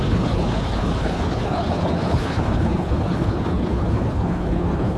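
Steady city traffic noise: a continuous hum of road vehicles with a faint steady engine tone underneath.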